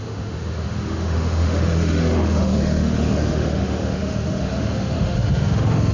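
A motor engine droning in the background, growing louder to a peak about two seconds in and swelling again near the end, as vehicles pass.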